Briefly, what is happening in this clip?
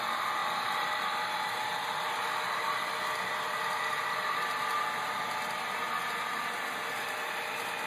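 HO-scale model freight trains running.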